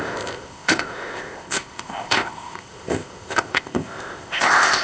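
Scattered light clicks and knocks from a fish and landing net being handled on a boat, then applause starts near the end.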